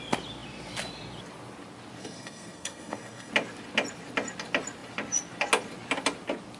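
Benchtop table saw's blade-height mechanism clicking as the blade is cranked up, about four sharp, irregular clicks a second.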